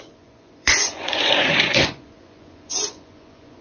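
A single finger snap a little under a second in, then a brief mechanical whir and rattle as the micro servo swings the gate up and the toy car runs down the plastic track, ending in a click at about two seconds. There is another short, fainter rattle about three seconds in.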